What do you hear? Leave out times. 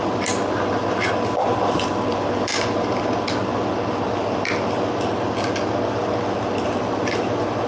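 Pliers gripping and bending the metal mounting tab of a magnetic fluorescent ballast: a handful of short, sharp metallic clicks at uneven intervals.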